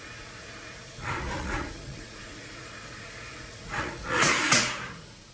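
CNC vertical machining center running its first operation with flood coolant: a steady wash of machine and coolant noise, with two louder swells of spray and machining noise about one and a half seconds in and about four and a half seconds in.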